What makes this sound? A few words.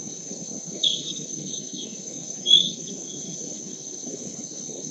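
bird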